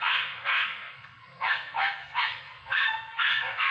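Hunting dogs barking: quick, sharp, high barks, two or three a second, with a short pause about a second in. This is typical of dogs baying at a wild boar holed up in thick cover.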